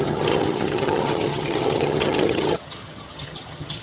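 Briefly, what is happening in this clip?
Light rain pattering, a steady crackling hiss full of scattered drop ticks.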